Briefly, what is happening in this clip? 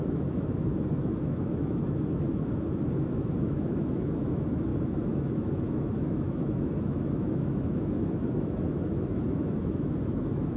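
Cabin noise inside a Boeing 737-700 on approach: a steady low rumble of airflow and the CFM56 engines, even throughout.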